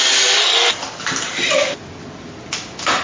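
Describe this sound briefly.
Thin steel sheet scraping as it is slid across another sheet.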